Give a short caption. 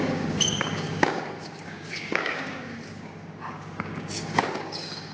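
A tennis rally: rackets hitting the ball several times, with shoe squeaks on the indoor hard court.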